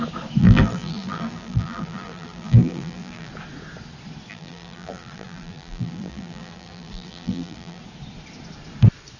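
Three sharp shots from a semi-automatic .22 air rifle: one about a second in, another near three seconds, and a short, sharp one near the end, with a few fainter knocks between.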